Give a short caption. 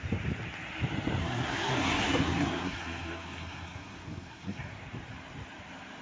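Road traffic passing one vehicle at a time: trucks and cars drive by, each rising and fading, with a vehicle horn sounding.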